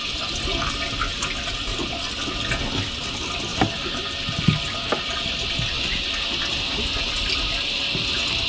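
Steady rush of water around a small boat, with a few sharp knocks of a knife on a plastic bait board about three and a half and four and a half seconds in as a baitfish is cut up.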